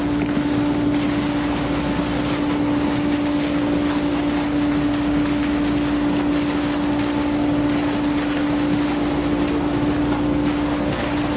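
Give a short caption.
VSB2000 fish pump running steadily as it pumps sea bass: a constant machine hum over a rush of water and fish pouring out of the outlet onto the chute.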